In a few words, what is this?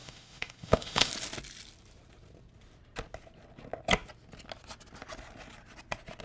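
shrink wrap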